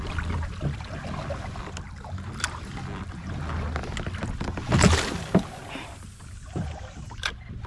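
A spinning rod cast from a fishing kayak: about four and a half seconds in, a short whoosh as the rod swings and the line runs off the reel, fading within half a second. Light, sharp clicks come now and then, over a low steady wash of water and wind around the kayak.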